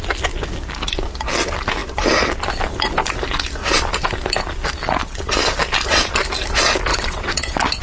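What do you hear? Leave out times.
Close-miked chewing and biting, with wet mouth smacks, as mouthfuls of rice and braised meat are eaten, mixed with chopsticks clicking and scraping against a ceramic bowl. A steady low hum runs underneath.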